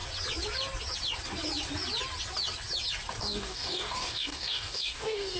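Chickens calling around a yard: a run of short, high, falling peeps, about three a second, over lower clucking notes.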